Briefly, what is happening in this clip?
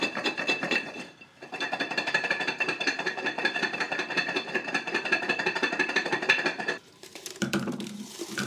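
Garlic cloves shaken hard inside a closed swing-top glass jar, rattling against the glass in two long bouts with a brief pause between: the shake loosens their papery skins.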